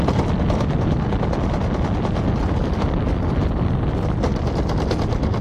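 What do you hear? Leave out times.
Summer toboggan sled running fast down a stainless-steel trough, a steady rumble with a continuous fine rattle, and wind buffeting the microphone.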